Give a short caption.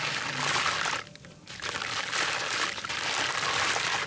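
A dried, grainy red-dirt block crumbled by hand into a basin of water. Gritty crumbs pour and patter into the water in repeated surges, and hands swish through the muddy water.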